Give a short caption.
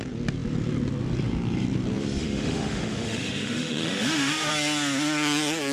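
Several classic motocross bikes racing, their engines revving up and down and overlapping as they pass.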